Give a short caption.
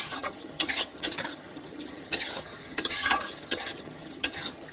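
Flat metal spatula scraping and knocking against an aluminium kadhai as boiled chickpeas are stirred through masala, over a steady sizzle of frying.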